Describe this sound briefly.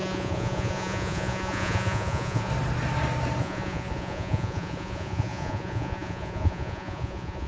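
Norfolk Southern mixed freight train rolling past close by.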